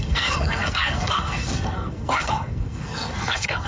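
Hushed whispering and breathy voices close to a phone microphone, over a low rumble of wind on the microphone.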